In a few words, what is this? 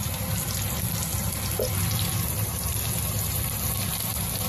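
cooking food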